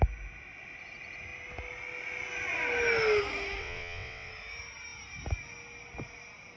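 Freewing Stinger 90 mm electric ducted-fan RC jet making a low pass: the fan's steady whine swells about three seconds in and drops in pitch as it goes by, then fades. Sharp thumps near the start and two more later.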